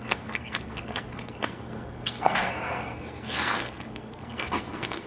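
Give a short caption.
Close-miked chewing of a big bite of a tortilla wrap filled with grilled chicken and fresh vegetables: wet mouth sounds with many small sharp clicks and smacks.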